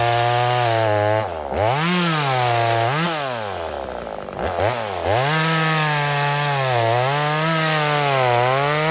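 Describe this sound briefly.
Stock small two-stroke top-handle chainsaw, a Chinese clone of the Zenoah 2500, cutting through pine logs. The engine is held high in the cut, its pitch wavering under load, with repeated sharp drops and climbs in pitch as the throttle is let off and opened again.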